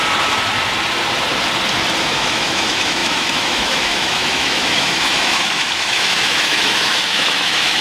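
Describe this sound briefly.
Steady hissing noise.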